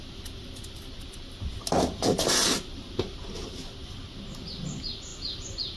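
A sharp knock about one and a half seconds in, followed by nearly a second of rustling and scraping as knife-handle materials are handled on a workbench. Near the end a small bird chirps four quick descending notes.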